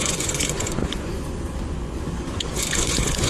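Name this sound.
water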